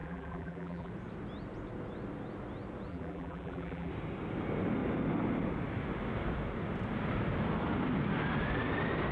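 Mongolian Airlines Boeing 767 jet engines after touchdown, a steady jet rumble that grows louder through the rollout. In the last few seconds a rising whine comes in as the engines spool up, typical of reverse thrust being applied to slow the airliner.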